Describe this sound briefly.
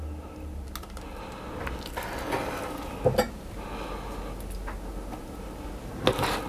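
Wooden spoon scooping thick fruit-cake batter from a mixing bowl into a lined loaf tin: scattered taps and knocks of the spoon with a few scraping passes.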